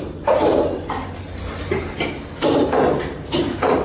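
Repeated sharp knocks from butchering work on a sheep carcass. There are about seven, irregular and coming faster in the second half, each ringing briefly off the tiled walls.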